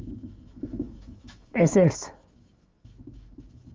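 Marker pen writing on a whiteboard: faint scratching strokes, broken by a pause about one and a half seconds in and resuming about three seconds in.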